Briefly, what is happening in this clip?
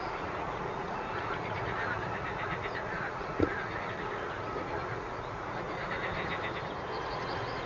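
Steady rumble of distant jet aircraft at the airport.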